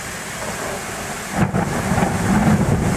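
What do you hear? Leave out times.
Heavy rain falling steadily on a city street, a dense even hiss.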